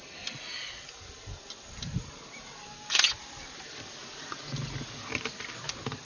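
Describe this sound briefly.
A steady, high-pitched drone of insects in hot bush.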